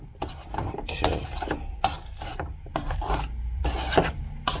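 Wire potato masher mashing boiled potatoes with onion and butter in a stainless steel pot. The strokes come irregularly, about two or three a second, with the masher squishing the potatoes and rasping against the pot's bottom.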